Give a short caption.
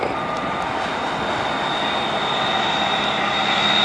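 Tugboat's diesel engines running steadily as it moves past close by.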